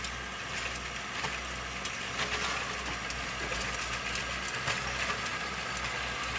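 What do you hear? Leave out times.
Kubota compact diesel tractor running steadily under load while its PTO-driven rotary tiller churns the soil, growing louder as it comes closer.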